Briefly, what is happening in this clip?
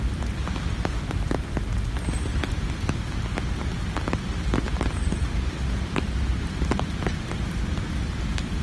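Steady rain with many close, irregular drop ticks over a constant low rumble.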